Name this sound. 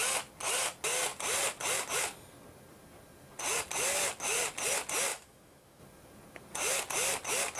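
cordless drill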